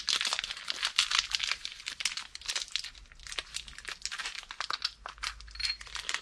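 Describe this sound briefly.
Small clear plastic parts bag crinkling and crackling irregularly as it is handled in the hands, over a faint steady low hum.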